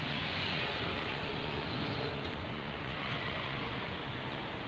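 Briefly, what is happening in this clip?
Busy city road traffic.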